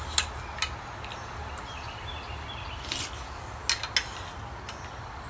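A spoon clinking and scraping against the aluminium bowl of a Soviet army mess kit while eating: a handful of sharp, irregular clinks.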